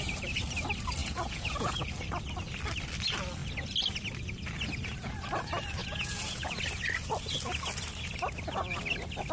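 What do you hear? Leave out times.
A flock of free-range village chickens (ayam kampung) clucking while feeding.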